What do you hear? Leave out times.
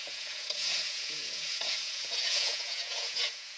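Diced tomatoes and onion paste sizzling in hot oil in an aluminium wok while being stirred with a metal spatula.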